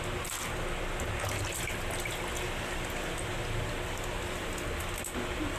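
Scattered light clicks and taps with a few drips of water as raw crabs tied with string are handled and untied over a basin of water: one sharp tap at the start, a few around a half to one and a half seconds in, and one more near the end.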